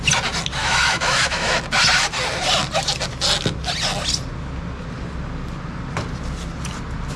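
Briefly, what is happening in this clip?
Waterlogged pour-in foam being pried and broken out of a boat's shaft alley with a hand tool.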